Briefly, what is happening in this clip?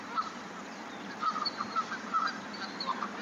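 Canada geese honking faintly in the distance: a string of short, irregular calls.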